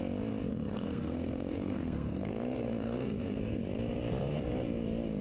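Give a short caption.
Motocross bike engine at hard throttle off the race start. It comes in suddenly at once and runs loud throughout, its pitch climbing and dropping again and again as the rider shifts and works the throttle.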